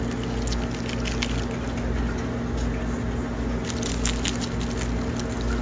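Guinea pig chewing bok choy leaves: quick, crisp clicks and crunches in short clusters, thickest about three and a half seconds in, over a steady low hum.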